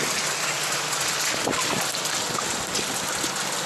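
Steady rain falling, an even hiss of drops on wet paving and puddles. A single short sound stands out a little under halfway through.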